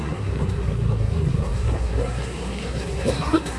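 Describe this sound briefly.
Steady low wind rumble on the microphone, with a man coughing.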